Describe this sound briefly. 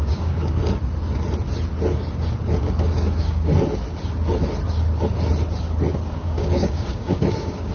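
Small folding saw blade of a multitool cutting a thin wooden stick by hand, with repeated rasping, scraping strokes of wood.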